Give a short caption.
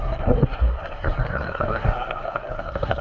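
Sea water sloshing and gurgling around a camera held at and under the surface, heard muffled from underwater, with many scattered clicks and knocks.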